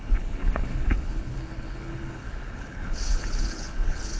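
Wind buffeting the microphone in a low rumble, with a sharp knock and rattle of handling just after the start. About three seconds in, a high, rapid buzz starts and runs in two stretches.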